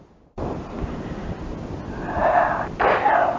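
The sound drops out briefly where the recording cuts, then a steady outdoor hiss. About two seconds in comes a loud, breathy exhale from a person, lasting about a second.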